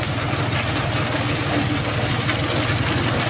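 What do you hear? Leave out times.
Engine of a tractor-operated transit mixer running steadily with a fast, even beat, turning the mixer drum as concrete is discharged down the chute.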